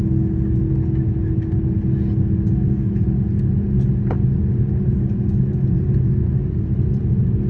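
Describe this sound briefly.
Steady cabin rumble of an Airbus A330 taxiing, heard from inside the cabin.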